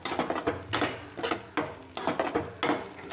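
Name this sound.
spatula stirring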